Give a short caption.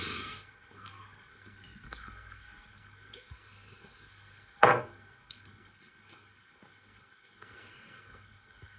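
A man burping.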